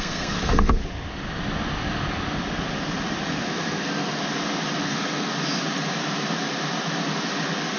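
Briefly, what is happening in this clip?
Pancake batter going into a hot frying pan on a gas hob.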